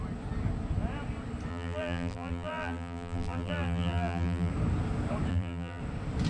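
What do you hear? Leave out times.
Coaches and players calling out at a distance in short shouts, over a steady low rumble.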